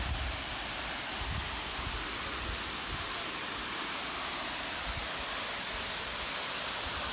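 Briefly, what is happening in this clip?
Steady rushing roar of a jungle waterfall.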